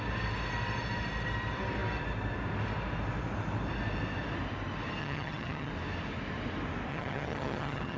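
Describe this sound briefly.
EMD GP38-2 diesel locomotive's 16-cylinder two-stroke engine running steadily as it rolls slowly past, pulling covered hoppers. The low engine rumble carries a thin, steady high whine above it.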